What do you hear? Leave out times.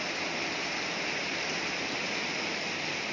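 Heavy rain pouring down steadily, falling on paving, garden plants and a tub of standing water.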